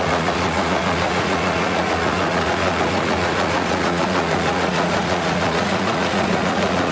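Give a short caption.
Bobcat compact track loader's diesel engine running steadily under load while its MB-L160 crusher bucket crushes rubble and drops crushed stone onto the pile.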